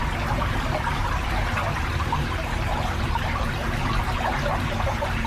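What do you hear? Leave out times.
Shallow stream trickling steadily over its bed. Above it, a bird gives quick, falling high calls.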